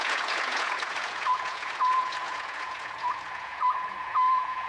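Audience applauding, the clapping thinning out and fading over the first few seconds. From about one and a half seconds in comes a string of short whistle-like notes at one steady pitch, each with a quick upward flick at its start; the loudest of them stand out above the fading applause.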